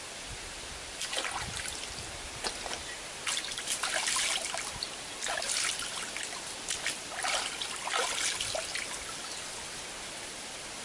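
Pond water splashing and dribbling as pieces of raw pork are rinsed by hand, in a run of irregular splashes that die away shortly before the end.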